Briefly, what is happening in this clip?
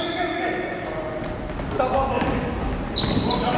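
A basketball bouncing on a hardwood gym floor, with indistinct players' voices echoing in a large hall.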